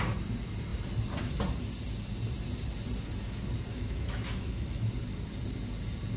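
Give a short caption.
Thermal transfer ribbon slitter-rewinder running with a steady low hum and a faint high whine.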